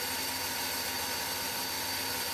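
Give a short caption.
Mercedes 560SL V8 engine running steadily, heard close up under the open bonnet, while it warms up from cold with its coolant still below 50 °C.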